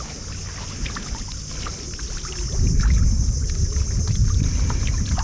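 Water sloshing and dripping as a large mesh prawn trap net is hauled by hand over the side of a small boat, over a steady high hiss. The low rumbling grows louder a few seconds in, and a quick run of sharp knocks and splashes comes near the end.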